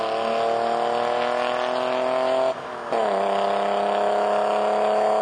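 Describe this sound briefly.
BMW Z3 M Roadster's straight-six with a Meisterschaft GT aftermarket exhaust, accelerating through the gears: the pitch climbs and drops back at three upshifts. Later the revs rise and fall.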